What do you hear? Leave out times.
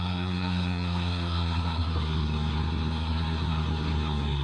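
Kubota tractor's diesel engine working a tiller through a flooded, muddy field.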